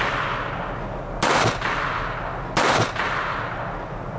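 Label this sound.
pistol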